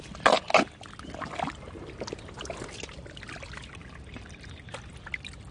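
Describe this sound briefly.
A hand digging in soft, watery tidal mud to work a buried plastic snail trap loose: wet squelching with trickling and dripping water.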